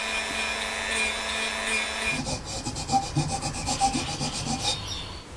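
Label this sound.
sanding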